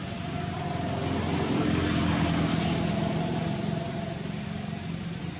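A motor vehicle passing, its engine and road noise swelling to the loudest about one and a half to two and a half seconds in, then fading away.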